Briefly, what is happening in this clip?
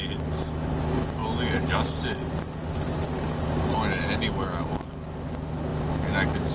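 Steady low drone of a 1998 Jeep Cherokee driving, engine and road noise heard from inside the cabin. A man's voice talks over it at intervals.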